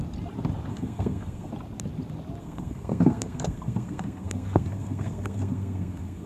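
Small waves lapping and slapping against plastic sit-on-top kayak hulls, with scattered small clicks and knocks and wind on the microphone; a louder bump about three seconds in.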